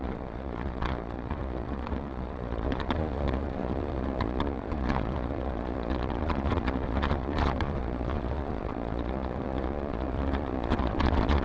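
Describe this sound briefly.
Wind rushing over an action camera's microphone, with tyre and road rumble, as a road bicycle coasts down a paved road, getting slightly louder as it picks up speed. Scattered sharp clicks and knocks come through over the rumble.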